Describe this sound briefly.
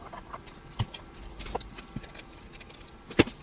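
Small metal screws being taken out by hand from a small home-built jet engine's casing.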